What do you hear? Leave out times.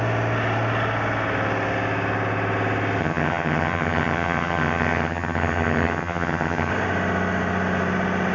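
Heavy diesel trucks on a highway. First a truck and trailer runs close by with engine and tyre noise.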